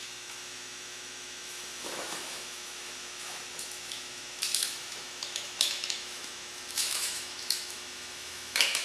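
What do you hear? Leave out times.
A hand wrench clicking and clinking on car battery terminal bolts as the series cable's connections are tightened.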